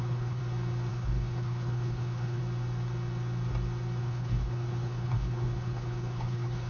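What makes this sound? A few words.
computer mouse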